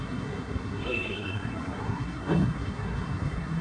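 Steady low background rumble, with a single short knock about two and a half seconds in.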